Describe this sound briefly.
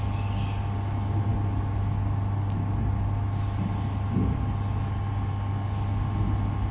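Steady machine hum, a deep electrical drone with several steady higher tones above it.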